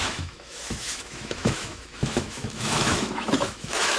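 Brown kraft packing paper rustling and crumpling as it is pulled out of a cardboard box, in several swells, with a few light knocks of cardboard being handled.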